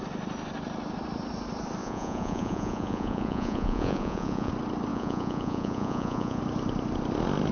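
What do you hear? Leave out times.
Radio-controlled aerobatic plane's engine and propeller running at high, varying throttle during low flight.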